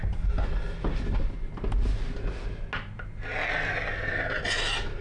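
Knife drawn through rolled-out dough and scraping along the wooden table: a short rub right at the start and a longer one of about a second and a half near the end, with a few light knocks in between.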